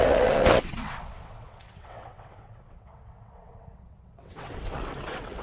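Loud rushing burst ending in a single sharp gunshot crack about half a second in, cut off abruptly and followed by much quieter sound.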